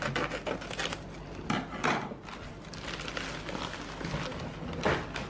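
Plastic cake-mix packet crinkling and rustling as the powder is shaken out into a mixing bowl, with two sharp knocks about one and a half and four and a half seconds in.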